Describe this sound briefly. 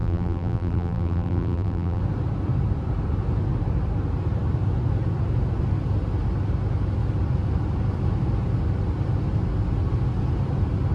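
Steady low engine and tyre noise inside the cabin of a Citroën C3 1.0 with a three-cylinder engine, cruising at highway speed of about 130 to 140 km/h.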